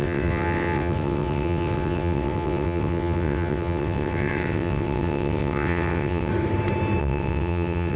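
Crows cawing a few times over a steady background hum, with a single sharp click about seven seconds in.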